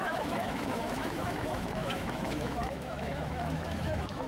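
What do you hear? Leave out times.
Footsteps of a large group of runners in running shoes on a paved path as the pack passes.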